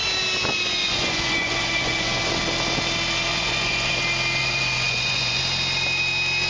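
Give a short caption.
BMW R100RS air-cooled flat-twin boxer engine running under load on a chassis dynamometer, with its top end just overhauled and being checked. It is shifted up through the gears: a whine climbs in pitch and drops back sharply at each of three gear changes.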